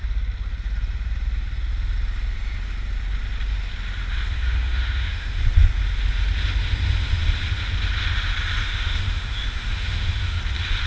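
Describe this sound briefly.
Wind rushing over the microphone of a camera on a moving motorcycle, with the motorcycle's engine running as a low rumble underneath; the rush swells and fades as the bike rides along, with a couple of brief louder thumps.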